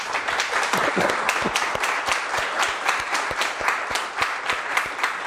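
Applause from a group of people: many hands clapping together in a dense, steady patter that starts abruptly and keeps an even level.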